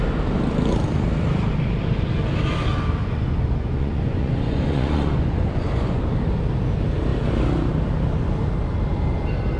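Steady city street traffic heard from a moving motorbike, with a continuous low rumble of engine and wind on the microphone.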